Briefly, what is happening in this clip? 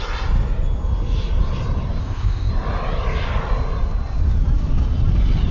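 Turbine whine of an RC model Yak-130 jet making fly-by passes.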